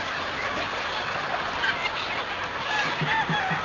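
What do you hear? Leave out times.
A very large flock of chickens clucking and calling all at once in a dense, continuous din.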